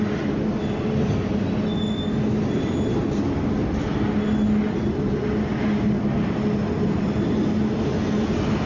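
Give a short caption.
Grain hopper wagons of a freight train rolling steadily past, a continuous rumble and clatter over a steady low hum.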